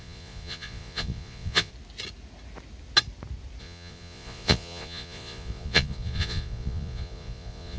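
A long-handled digging bar striking and prying at loose vermiculite ore and stone: sharp knocks at irregular intervals, about eight in all, the loudest near the middle, over a low rumble.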